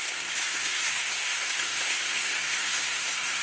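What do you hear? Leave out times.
TOMIX N-gauge model trains running on elevated plastic track, a steady hissing rattle of wheels and motors.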